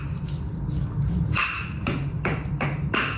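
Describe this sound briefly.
Close-up eating and handling noises: irregular sharp clicks and short crinkles as food, its packaging and a drink are handled and chewed, over a low steady room hum.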